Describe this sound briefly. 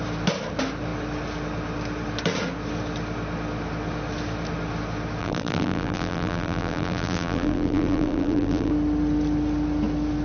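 Case IH 6088 Axial-Flow combine harvester running in maize, a loud steady machine drone.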